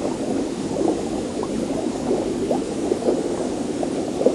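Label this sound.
sea waves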